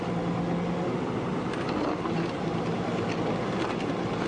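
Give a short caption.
Volvo C-series crawler excavator running on its diesel engine while it manoeuvres on its tracks, a steady engine hum with track and hydraulic clatter.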